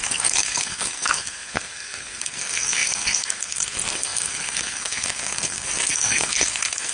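One-handed bar clamps being set and tightened on a wooden neck: irregular short clicks and clacks of the ratcheting triggers and the plastic and metal jaws.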